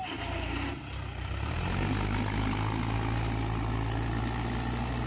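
Mahindra 575 XP Plus tractors' four-cylinder diesel engines running under load while pulling against each other on a rope, revving up about one and a half seconds in and then holding a steady drone.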